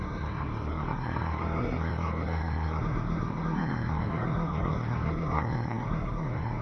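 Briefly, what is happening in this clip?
A motor vehicle's engine running steadily, with road noise, while driving.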